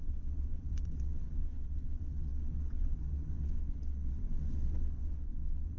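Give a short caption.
Steady low rumble of a car's engine and tyres heard from inside the cabin as it drives along a street.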